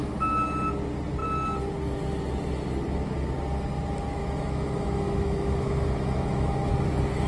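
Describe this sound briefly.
New Holland 328 skid steer loader's diesel engine working hard.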